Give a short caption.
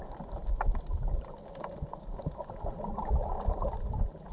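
Muffled underwater sound from a camera held below the surface: low rumbling water movement and gurgling, with scattered small crackles and swells.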